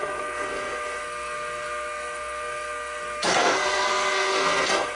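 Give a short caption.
Horizontal boring mill spindle running with a steady hum while a brazed-carbide boring bar takes a light finishing cut through a welded connecting-rod bore; the cutting noise fades out as the pass ends.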